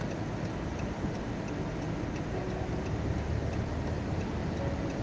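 Car's turn-signal indicator ticking evenly, about two ticks a second, over the steady road and cabin noise of the car rolling slowly on a snowy street.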